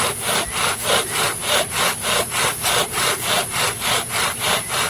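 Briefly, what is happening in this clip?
Bow drill fire-starting.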